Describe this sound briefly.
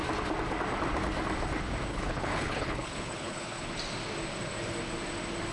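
Hand pallet truck loaded with engine blocks being pulled over paving stones: a steady rumbling rattle from its wheels and load.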